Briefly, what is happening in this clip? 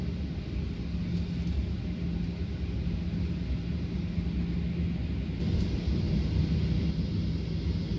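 Cabin noise of a Boeing 737-800 taxiing, heard from a window seat beside its CFM56-7B engine: a steady low rumble and hum at taxi power.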